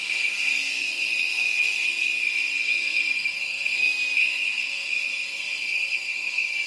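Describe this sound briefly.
Amewi Firestorm Pro micro RC helicopter in flight, its small battery-powered electric motors and rotors making a steady high-pitched whine that drifts slightly up and down in pitch as the throttle changes.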